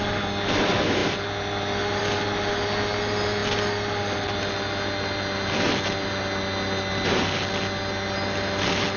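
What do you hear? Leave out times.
A steady hum with a few held whining tones that drift slightly in pitch.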